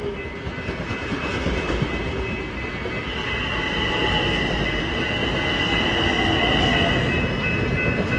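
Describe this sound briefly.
Long Island Rail Road M7 electric multiple-unit train passing at speed, its wheels and running gear rumbling.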